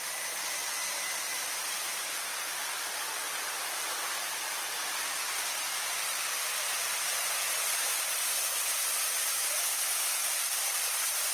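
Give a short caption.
Fountain water jets splashing down into their basin.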